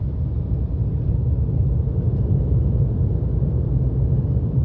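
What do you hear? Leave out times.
Jet airliner engines and rumble heard from inside the cabin by the wing. Just after a brief cut.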